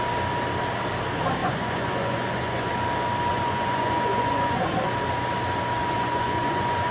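Steady ventilation hiss of a cleanroom lab, with a faint low hum under it and a thin steady whine that drops out briefly about four and a half seconds in.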